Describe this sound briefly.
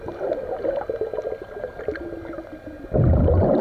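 Muffled underwater sound picked up by a camera held below the surface: shifting water noise with uneven swells and three louder surges.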